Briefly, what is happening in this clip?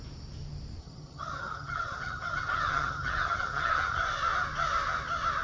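Hippopotamus calling: several bouts of rapid, pulsing honks.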